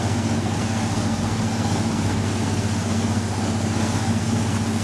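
Sportfishing boat's engines running with a steady low drone, under the rush of churning water and wind around the stern.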